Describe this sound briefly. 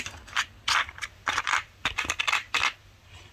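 Small resin nail charms and a clear plastic compartment box clicking and rattling as fingers handle them.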